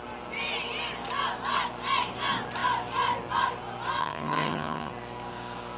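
Football crowd in the stands chanting a rhythmic cheer, heard faintly, at about three calls a second; the chant dies away near the end.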